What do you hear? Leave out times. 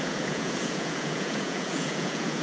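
Mountain stream flowing over rocks: a steady rush of water.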